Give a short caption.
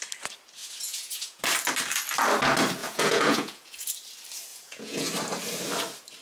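A small Shiba Inu moving about on a foam floor mat: a few sharp clicks.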